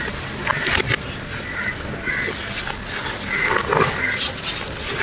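Hands squeezing and crumbling a heap of powdery chalk: soft crunching and rustling, with a few sharp crackles about half a second in and again near the end.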